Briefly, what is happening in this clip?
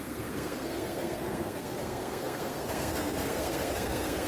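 Shallow rocky stream rushing over stones and small rapids, a steady loud wash of water.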